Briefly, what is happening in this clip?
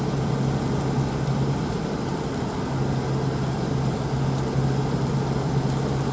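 A car being driven along a road: a steady drone of engine and tyre noise, with a strong low hum throughout.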